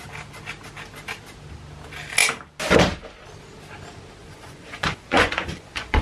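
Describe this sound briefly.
Scissors cutting leather and thick sheet material by hand, with the knocks of pieces and tools handled on a workbench: a series of separate short, sharp cuts and knocks in small clusters, with pauses between.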